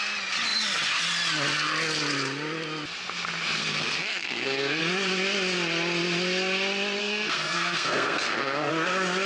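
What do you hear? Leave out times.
Rally cars on a gravel stage driven flat out past the roadside, engines revving high and dropping back again and again with gear changes and lifts, over a steady hiss of tyres on loose gravel. The sound changes abruptly a few times as separate passes are cut together.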